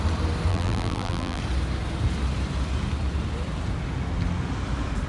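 Steady low rumble of road traffic, with no single event standing out.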